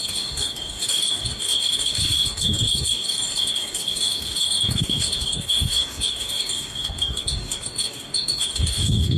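Many hanging wind chimes ringing steadily, with a stream of light clinks and a held high tone. Three brief low rumbles come and go, about two and a half, four and a half and eight and a half seconds in.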